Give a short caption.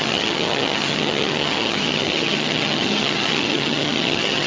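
Pressure-washer spray hitting a semi truck, a loud, steady hiss of high-pressure water.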